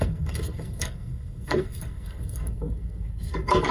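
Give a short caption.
Light clicks and taps of hand tools and small metal parts being handled while a mountain-bike rear shock is taken apart. The taps are irregular.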